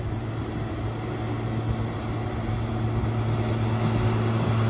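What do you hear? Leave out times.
Diesel rail grinder running steadily on the tracks.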